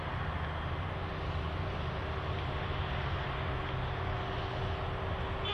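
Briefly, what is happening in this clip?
Asphalt cold-milling machine at work: its diesel engine and cutting drum grinding up old runway asphalt, with millings running up the conveyor into a dump truck. A steady, dense rumble and grind.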